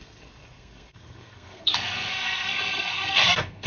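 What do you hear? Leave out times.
Power drill driving a screw into a wooden roost board.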